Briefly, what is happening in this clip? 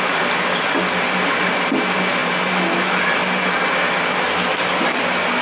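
Raw fish pieces being mixed by hand with spice powder on a steel plate: faint soft clicks and handling sounds over a steady low hum and hiss.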